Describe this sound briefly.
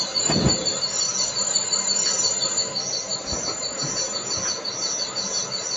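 Crickets chirping steadily.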